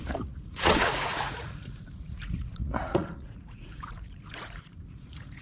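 A cast net with a weighted lead line lands on the water with a splash about a second in, followed by a second, smaller splash and softer water sounds as it sinks.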